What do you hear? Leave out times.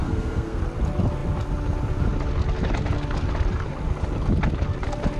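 Wind buffeting the microphone of a handlebar camera on a mountain bike, with the rattle and crunch of the bike's tyres and frame over a rocky gravel trail.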